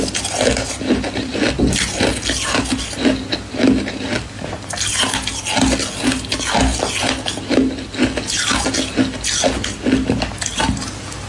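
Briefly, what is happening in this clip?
Close-up crunching of powdery white ice being chewed, in many quick, irregular crunches, along with a metal spoon scooping and scraping the ice in a stainless steel pot.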